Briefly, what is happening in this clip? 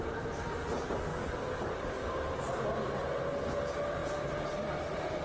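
Hamburg U-Bahn train running through a tunnel, heard from the driver's cab: a steady rumble of wheels on the rails with an electric motor whine slowly rising in pitch as the train speeds up.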